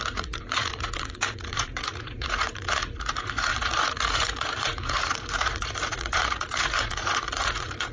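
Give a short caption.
Plastic 3x3 Rubik's Cube being turned rapidly by hand: a fast, continuous clatter of clicks as the layers snap round.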